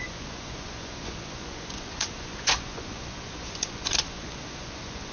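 A Sharp SH903iTV flip phone being handled: a brief faint beep, then a series of sharp plastic clicks as it is snapped shut and its pull-out TV antenna is pushed in, and a lighter tap as it is set down on the wooden table.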